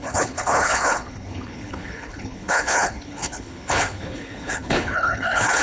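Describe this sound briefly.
Two German shepherd puppies eating wet rice and mutton gravy from bowls: irregular smacking, lapping and chewing sounds, with the food bowls knocking and sliding on a tiled floor.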